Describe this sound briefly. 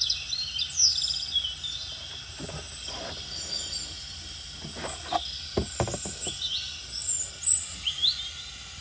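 Ambience of many small birds chirping over a steady high hiss.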